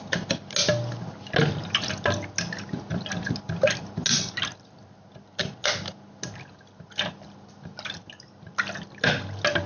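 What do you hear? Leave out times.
A makeup sponge being plunged and squeezed in soapy water in a StylPro Squeeze cleaning jug. It gives irregular splashing and dripping with sharp plastic clicks from the plunger basket, with two brief pauses.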